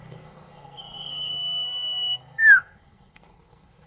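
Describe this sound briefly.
Caged ioras calling.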